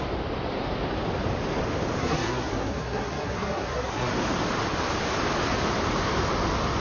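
Ocean surf washing against the shore with wind buffeting the microphone, swelling through the second half and peaking near the end.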